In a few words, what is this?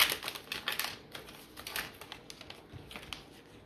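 card pack wrapper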